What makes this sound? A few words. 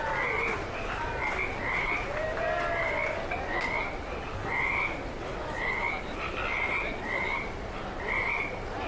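frog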